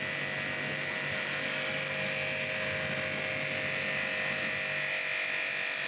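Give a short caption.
Pressure washer running and spraying a water jet onto a motorcycle's front fork tubes.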